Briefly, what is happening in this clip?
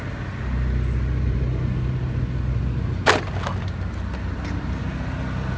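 Steady low truck-engine rumble.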